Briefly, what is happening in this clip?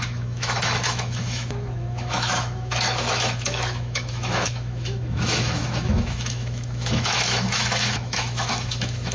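Irregular light taps, scrapes and crinkles of a spoon and fingers working a crumb crust into paper liners in a metal muffin tin.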